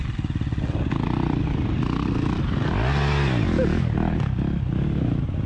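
Dirt bike engine running hard as the bike rides past on a dirt race track. The pitch swells up and back down about two and a half seconds in.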